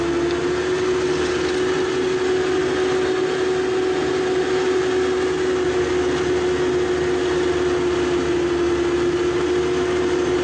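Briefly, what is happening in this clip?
ASV RC100 compact track loader running at steady working throttle and driving an Erskine ES2410XL skid-steer snowblower as it throws snow. The machine makes a steady, loud whine over its engine noise.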